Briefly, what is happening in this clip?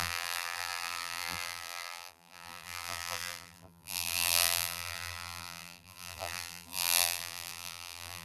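A plastic tube bird feeder is handled with a few clicks and knocks.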